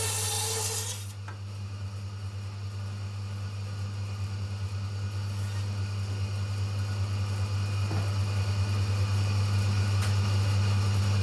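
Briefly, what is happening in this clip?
Meat bandsaw motor running with a steady hum, its blade cutting through lamb bone. The cutting is louder and harsher in short spells.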